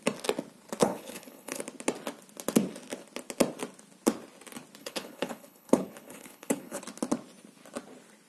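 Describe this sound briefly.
Domestic cat sharpening its front claws on a carpet.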